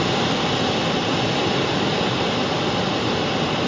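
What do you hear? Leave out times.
Steady rush of a waterfall and whitewater rapids.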